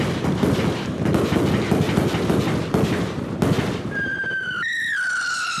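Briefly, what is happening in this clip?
Black Cat Flying Saucer 28-shot fireworks cake firing.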